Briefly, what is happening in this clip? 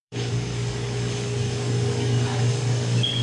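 Steady low electrical hum with a slight pulsing, typical of the compressors and fans of refrigerated display cases.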